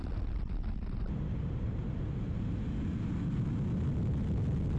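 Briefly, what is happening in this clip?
Rocket launch roar. First a Long March 7A's engines are heard from a distance as it climbs.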